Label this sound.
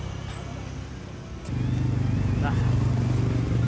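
vehicle engine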